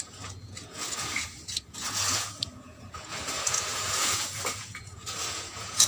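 Cylinder-head nuts being threaded onto the studs by hand: irregular small metallic clicks and scraping amid rustling handling noise.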